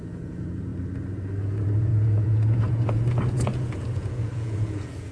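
2014 Audi RS5 backing slowly over a road crease, heard from inside the cabin: a low drone from the car that swells in the middle, with a few sharp knocks about two and a half to three and a half seconds in from the front-left suspension. It is the knock that the scope later traces to a worn sway bar end-link bushing.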